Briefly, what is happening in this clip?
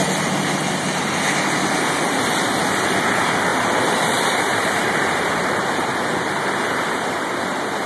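Clackamas River running high near flood stage: the fast, swollen water rushing steadily.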